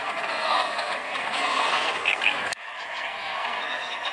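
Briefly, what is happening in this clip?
Wetland ambience from a reedbed: a dense chorus of many birds calling and chattering together, without pause.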